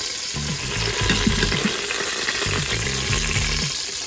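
Olive oil and chicken fat sizzling steadily in the hot stainless inner pot of an Instant Pot on sauté, with a few faint clicks of metal tongs.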